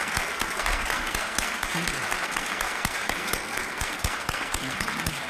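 Audience applauding steadily, with many sharp individual hand claps standing out from the general clapping, easing slightly near the end.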